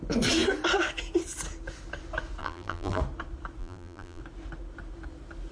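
Phone handling noise: a rustle of fabric rubbing against the phone's microphone for about a second and a half, then a run of light clicks and taps, several a second, over a faint steady hum.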